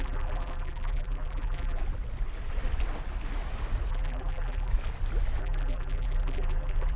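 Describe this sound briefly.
Strong storm wind blowing steadily, buffeting the microphone with a deep, unsteady rumble over a continuous rushing noise.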